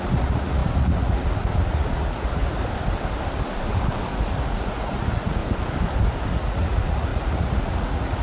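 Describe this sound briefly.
Shallow rocky creek running over a riffle, a steady rush of water.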